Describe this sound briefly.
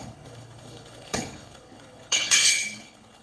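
Cleaver chopping an ear of corn in its husk.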